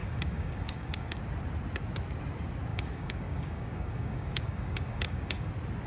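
Small wood fire of sopping-wet kindling crackling, with sharp irregular snaps and pops as the damp sticks steam more than they smoke. A steady low rumble runs beneath.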